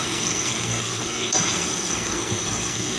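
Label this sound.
frying pan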